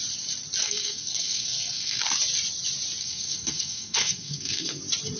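Leaves and soil rustling and crackling as plants are handled and pulled by hand, with a few sharp snaps at irregular times, over a steady high hiss.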